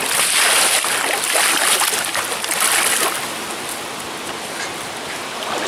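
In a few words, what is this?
fish splashing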